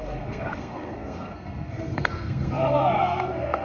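A single sharp metallic clink with a brief ring about two seconds in, and a smaller click near the end, from the thrown pieces of the throwing game, amid men's voices and chatter.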